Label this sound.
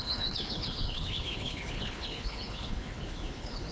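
songbird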